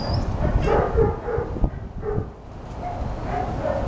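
Dogs barking and yipping in short repeated barks, with a quieter lull about halfway through.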